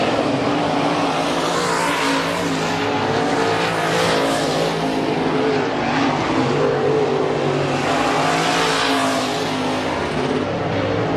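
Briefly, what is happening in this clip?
Dirt-track crate late model race cars' V8 engines running hard around the clay oval. The engine note swells and fades again and again as the cars pass on the near side of the track.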